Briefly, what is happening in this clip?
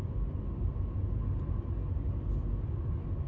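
Steady low rumble of a car driving along a highway, heard from inside the cabin.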